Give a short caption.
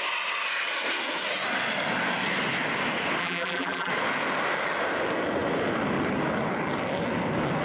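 Military jet making a low pass, heard as a loud rushing roar.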